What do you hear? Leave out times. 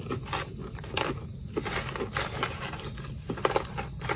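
A person chewing thin, crispy barbecue potato chips.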